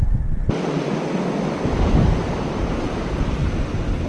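Wind buffeting the microphone, then, from about a second in, a steady rush of surf breaking and washing over coastal rocks.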